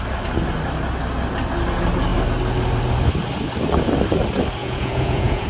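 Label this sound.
heavy machinery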